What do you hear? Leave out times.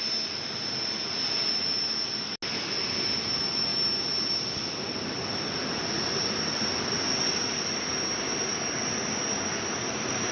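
Jet Provost's Viper turbojet running on a ground run, a high whine over a steady rushing jet noise, the whine rising slowly in pitch as the engine spools up.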